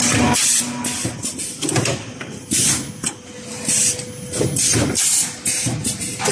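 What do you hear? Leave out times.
SL-480DH servomotor-driven surprise egg making machine running.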